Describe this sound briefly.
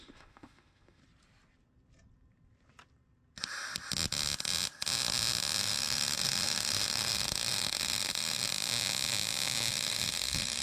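Wire-feed welder arc crackling in long steady runs.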